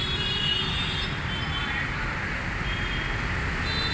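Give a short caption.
Road traffic with engines running and repeated horn honking.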